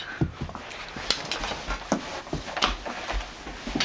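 Plastic mini hockey sticks hitting a tennis ball and clacking on a carpeted floor, with a handful of sharp knocks and scuffling between them.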